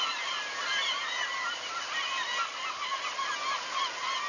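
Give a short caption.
A large flock of gulls calling over one another in a constant din of short, repeated cries, over the steady rush of a stream's rapids.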